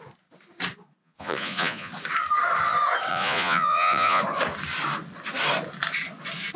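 Continuous rasping scrape of paint softened by paint stripper being worked off a painted surface, with two short wavering squeals partway through; it begins after a click and a short pause.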